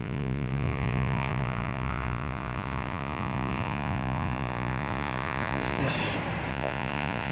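Street ambience: a steady low rumble of cars driving along the road, with faint voices of people further along the sidewalk.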